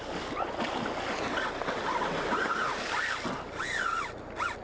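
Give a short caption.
Water splashing and churning as a hooked fish thrashes at the surface of a pond, over steady wind noise on the microphone.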